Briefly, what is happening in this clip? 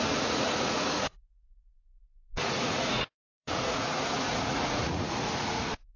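Jet airliner engine running nearby: a steady rush with a thin high whine. The sound cuts out abruptly a few times in the recording.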